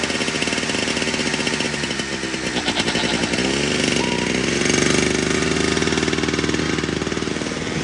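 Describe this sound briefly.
A thunderstorm: a continuous roll of thunder, with the rushing noise of wind and rain.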